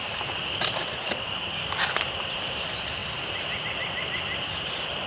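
A steady high-pitched chorus of small calling animals in the woods, with a short run of quick chirps a little past the middle. A few light clicks and knocks of camp cookware being handled sound about a half and one and a half seconds in.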